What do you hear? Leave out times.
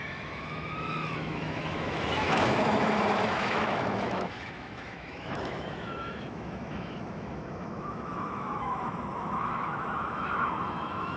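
Electric rallycross cars racing past, their motors whining with a pitch that rises and falls as they accelerate and brake.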